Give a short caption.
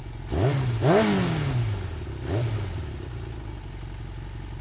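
A motorcycle engine is started.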